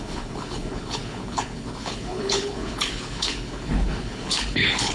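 Mouth sounds of chewing king crab leg meat: scattered soft, wet clicks and smacks, irregularly spaced.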